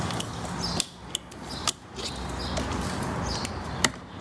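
A few sharp plastic clicks and taps as a plastic trim removal tool pries at an electrical connector on a car's air intake assembly, the loudest click near the end, over a faint steady hum.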